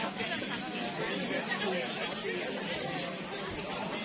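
Crowd chatter: many people talking at once, their voices overlapping with no single speaker standing out.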